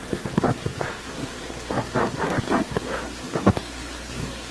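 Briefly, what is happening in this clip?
A dense run of clicks and crackles.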